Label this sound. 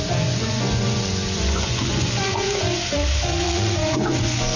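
frying pan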